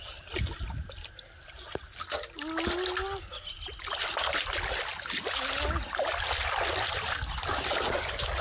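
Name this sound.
water splashing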